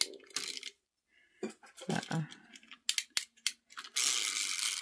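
Plastic toy Christmas train being handled on its plastic track: scattered clicks and knocks of the cars and track, then about four seconds in a short steady whir of its little battery motor as the train barely moves.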